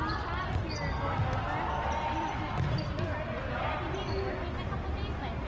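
Dodgeballs being thrown and hitting the gym floor and players in several sharp thuds, the loudest about two and a half seconds in, with players' voices calling out across the hall.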